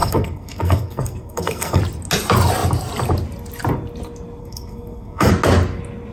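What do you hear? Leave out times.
A wooden spatula stirs thick marinated chicken and masala in a pot, making irregular wet scraping and squelching strokes.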